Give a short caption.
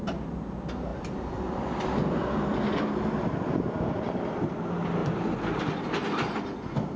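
Nichiyu rack forklift working its hydraulics: a steady motor hum under repeated clanks and rattles from the mast and fork carriage as the forks rise.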